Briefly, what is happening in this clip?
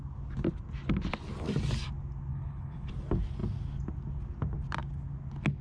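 Pelican 1400 hard plastic case being handled and turned over on a tabletop: a string of sharp knocks and clicks from its shell, handle and latches.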